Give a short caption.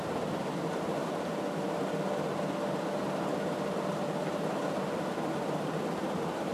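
Fasco Heat Cycler industrial ceiling fan running steadily on its high speed: an even rush of air from the blades over a low, steady motor hum.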